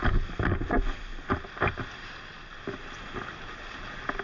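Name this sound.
water splashing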